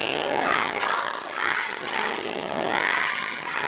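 A bench-cheer squad shouting a cheer together: loud group yells that come in rhythmic bursts about once a second.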